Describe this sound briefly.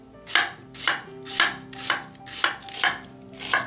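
Chef's knife slicing an onion on a wooden cutting board.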